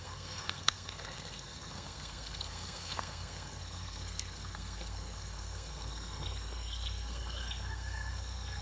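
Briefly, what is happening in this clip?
Ambience at a small grassy stream: faint trickling water over a low rumble, with a steady high-pitched hum.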